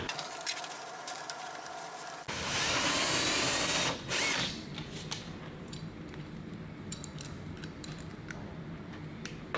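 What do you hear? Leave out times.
Cordless drill boring a hole through a fiberglass fender flare.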